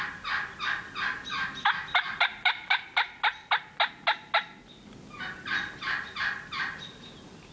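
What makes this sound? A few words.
turkey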